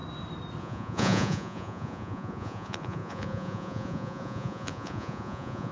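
Automatic car wash tunnel running: a steady rush of water spray and spinning cloth brushes scrubbing a car, heard through the viewing-window glass. A single loud thump comes about a second in.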